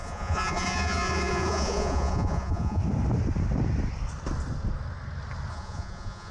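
A heavy truck's air horn sounds once for about a second and a half, dropping slightly in pitch as it ends, then the truck's engine and tyres rumble past. Near the end the sound cuts to a steady engine idle.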